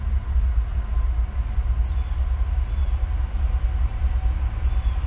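Approaching CSX freight train: the diesel locomotives' low, steady rumble, with a faint steady hum above it.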